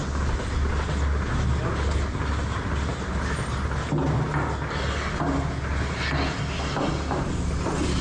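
Steady low hum of machinery running, with a series of sharp metallic clanks and knocks starting about four seconds in.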